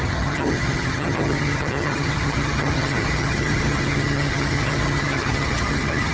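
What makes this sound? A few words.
electric winch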